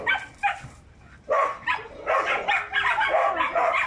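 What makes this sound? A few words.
dog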